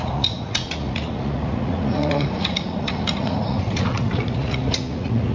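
Hand wrench clicking and clinking against metal in short, irregular strokes while fittings are worked loose on an engine's turbo lines, over a steady low hum.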